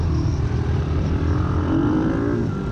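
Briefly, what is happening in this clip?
125 cc ATV engines running under load off-road, the revs rising and falling continually as the throttle is worked over rough ground.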